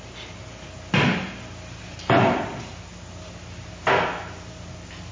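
Three heavy thumps on a stage floor, spread over about three seconds, each dying away quickly, as two dancers drop onto the floor. A faint steady hum runs underneath.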